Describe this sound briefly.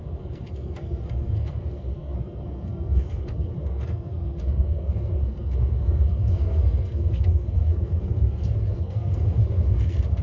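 KTX high-speed train running.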